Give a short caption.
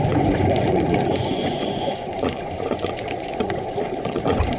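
Scuba diver breathing through a regulator, heard underwater through a camera housing.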